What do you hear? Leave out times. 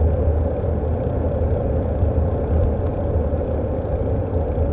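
Steady wind rumble on a bicycle-mounted action camera's microphone while riding, with road and tyre noise underneath.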